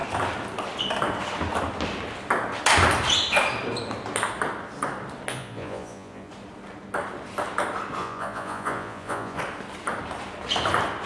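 Celluloid-type table tennis balls clicking off tables and bats: many quick, irregular pocks, with a few louder hits about two and a half seconds in and near the end.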